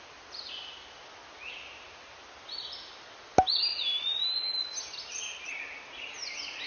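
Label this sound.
birds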